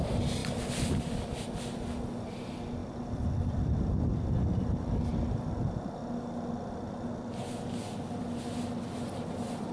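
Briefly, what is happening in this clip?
Outdoor ambience.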